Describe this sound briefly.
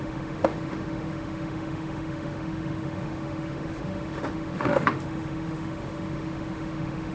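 Milwaukee M18 wet/dry vacuum's DC motor running steadily with a constant hum, the noise of a failing front bearing. A few knocks from handling.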